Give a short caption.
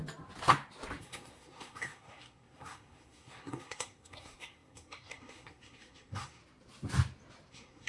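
Electric screwdriver driving screws in a few short bursts.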